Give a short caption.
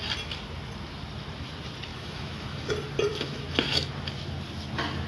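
Hands mixing and kneading a stiff besan, potato and onion pakora mixture in a steel bowl, with a handful of short clinks and scrapes from the bowl, over a steady low hum.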